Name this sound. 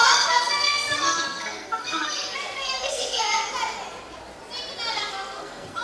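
children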